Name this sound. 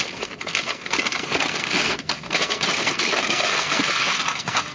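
paper bag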